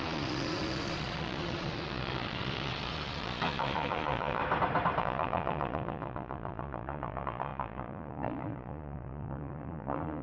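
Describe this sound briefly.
Heavy diesel engine running and fading steadily away, with several bursts of fast rattling clatter and an occasional single knock.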